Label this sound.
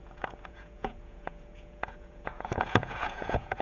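kitten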